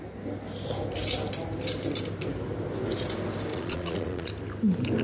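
Eating utensils clicking and scraping against a ceramic bowl: a scattered run of light clicks and scrapes, with one sharper knock about four and a half seconds in.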